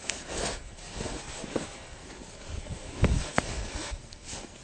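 Jacket rustling and small clicks of hands handling a perch and the jig over an ice hole, with a dull thump about three seconds in.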